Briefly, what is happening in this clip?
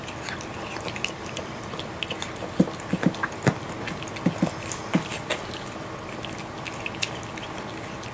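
A cat nibbling and chewing small pieces of raw salmon held in fingers: faint, scattered clicks of teeth.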